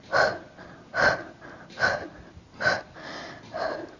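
A woman breathing hard from exertion during a toe-tap core exercise: five short, even breaths a little under a second apart.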